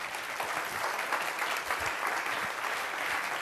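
Audience in a lecture hall applauding steadily, many hands clapping at once, starting abruptly right at the close of a talk's answer.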